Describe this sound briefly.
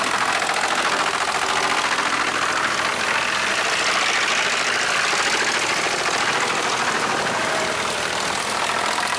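Homemade wood chipper running steadily while old wooden boards are fed in and chipped: an even, continuous machine noise with no single loud bangs.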